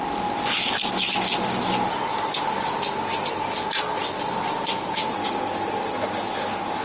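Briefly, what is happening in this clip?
Gloved hands kneading and squeezing spiced minced mutton into a ball, with soft wet squelches and a few sharp pats.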